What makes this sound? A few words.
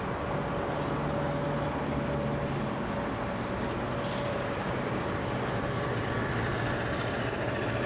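diesel locomotive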